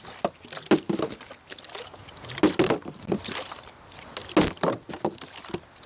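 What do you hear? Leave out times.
Plastic drink bottles with liquid inside being flipped and landing or caught over and over.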